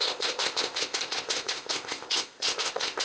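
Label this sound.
nail gun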